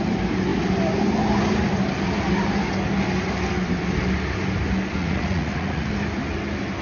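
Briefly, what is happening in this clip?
Race car engines running around the track.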